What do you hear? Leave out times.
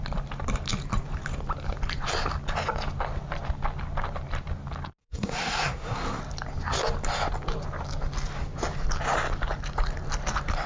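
Close-miked chewing and wet mouth sounds of a person eating rice and seafood curry by hand, with dense small clicks and a few louder crunchy bites. A steady low hum sits underneath.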